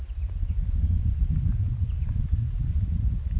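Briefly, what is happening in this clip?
Kayak paddling: paddle blades dipping and splashing in calm lake water, with scattered sharp ticks.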